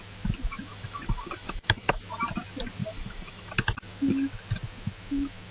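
Computer keyboard keys clicking at an irregular pace as text is typed, over a steady low hum.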